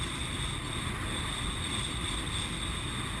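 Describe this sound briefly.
Wind buffeting the camera's microphone on an open boat deck.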